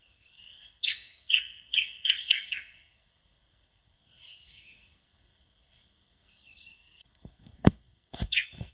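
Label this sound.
bird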